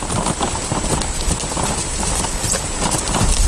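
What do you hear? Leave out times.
Hooves of a paint horse walking on a sandy dirt track: a steady run of soft, faint clip-clop hoofbeats.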